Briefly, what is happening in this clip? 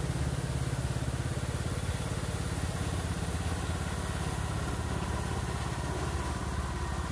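Riding lawn tractor's engine running steadily at a low, even hum, with three short sharp clicks.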